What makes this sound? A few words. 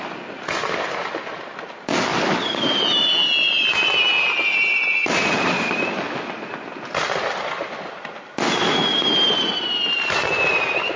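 fireworks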